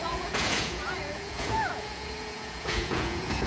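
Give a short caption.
Beetleweight combat robot's electric motors whining, their pitch rising and falling as the robot drives.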